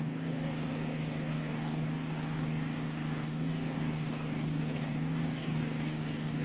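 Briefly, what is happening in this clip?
Large wood chippers' engines working.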